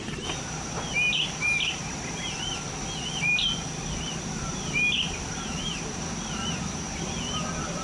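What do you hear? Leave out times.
Brown bullfinches calling.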